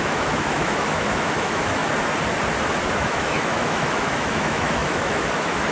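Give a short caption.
Shallow creek water rushing steadily over rocks, an even hiss.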